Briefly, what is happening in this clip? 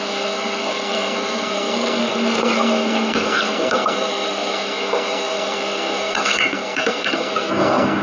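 A plastic ladle clicking and scraping as thick, freshly cooked custard is spooned and spread into a pastry-lined baking tin.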